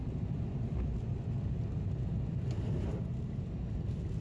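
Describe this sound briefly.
Steady low rumble of a vehicle driving on a highway, heard from inside its cabin.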